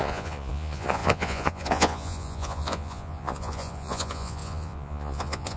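Plastic takeaway bento container being closed and handled: scattered sharp clicks and crackles, several in quick succession about a half to one and a half seconds in and more near the end, over a steady low rumble.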